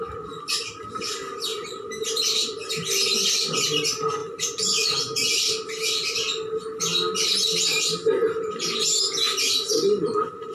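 Hands rubbing and tossing a dry potting mix of cocopeat, sand, garden soil and rice hull in a plastic tray: irregular rustling and crunching strokes about once a second, over a steady faint background tone.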